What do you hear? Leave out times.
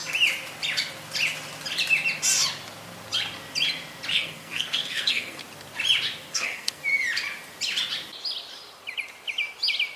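Several wild birds calling and singing.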